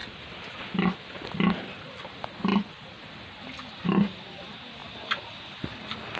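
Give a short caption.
Breeding sows grunting.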